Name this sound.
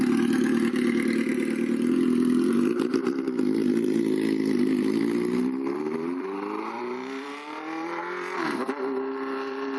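motorcycle engine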